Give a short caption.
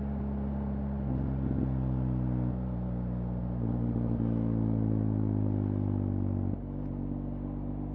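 BMW R1200GS Adventure's boxer-twin engine running through an Akrapovic HP exhaust at steady highway cruise.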